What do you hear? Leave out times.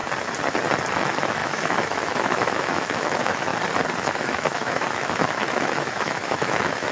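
Heavy rain falling steadily on a muddy dirt yard with standing water, a constant even hiss of downpour.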